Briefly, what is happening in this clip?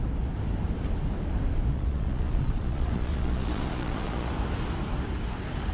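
Heavy king-tide surf breaking and washing, with wind rumbling on the microphone.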